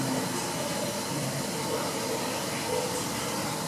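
Steady hiss with a faint low hum.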